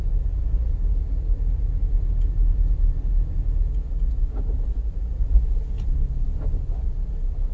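Low, steady rumble of a Ford Bronco, heard from inside the cabin as it backs up slowly, with a few faint clicks. The sound cuts off suddenly near the end.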